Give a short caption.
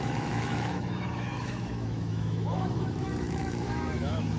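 Several small-car demolition derby engines running and revving hard, their pitch rising and falling as the cars spin and push, with voices mixed in over the engine noise.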